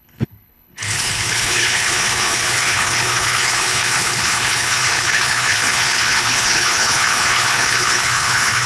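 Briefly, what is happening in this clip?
Large corded hammer drill with a long masonry bit boring into a concrete balcony slab. These are the first holes drilled before the concrete is broken out.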